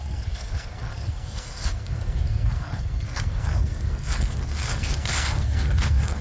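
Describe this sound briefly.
Wind rumbling on the microphone, with footsteps through grass and dry leaves and scattered rustles and knocks from handling.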